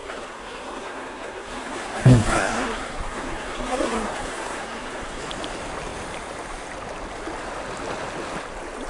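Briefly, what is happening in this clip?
Shallow river water rushing and rippling steadily over a cobble bed.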